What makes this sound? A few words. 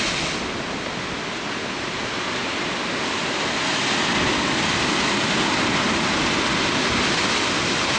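ocean waves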